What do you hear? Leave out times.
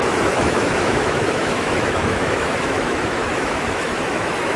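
Torrential rain pouring down onto a flooded street, a steady, even rushing hiss.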